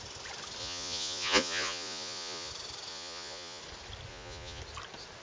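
A paddle working the water beside a canoe, with faint trickling and sloshing. About one and a half seconds in there is one sharp knock, the loudest sound.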